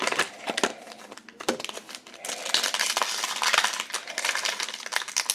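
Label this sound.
cellophane wrapper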